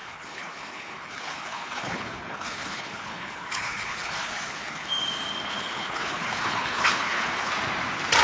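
Skates scraping and carving on rink ice during a hockey drill, with a few sharp clacks of sticks and pucks. The loudest clack comes near the end.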